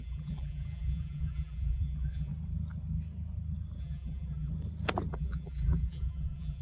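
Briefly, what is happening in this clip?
A young macaque biting and chewing corn on the cob.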